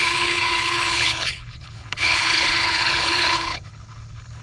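A small electric motor on an E-flite F-16 model jet whirring in two short bursts at a steady pitch, each about a second and a half long and starting and stopping sharply.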